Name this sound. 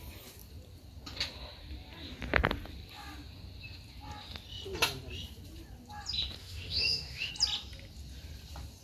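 handling noise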